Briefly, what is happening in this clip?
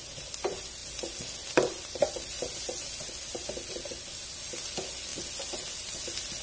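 Chopped onions and ginger-garlic paste sizzling in hot oil in a nonstick frying pan.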